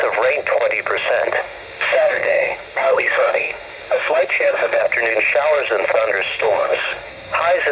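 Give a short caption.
Speech only: a weather radio's announcer voice reading the local forecast, heard through the radio's small speaker.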